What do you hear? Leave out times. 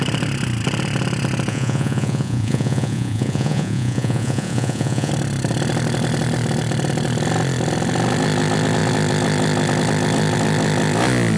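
A modified Honda C70's tuned single-cylinder four-stroke engine (a Honda Grand engine with a Kharisma cylinder block, breathing through an open racing carburettor) running at a steady idle.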